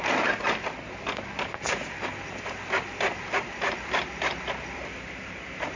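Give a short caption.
Inkjet printer mechanism working.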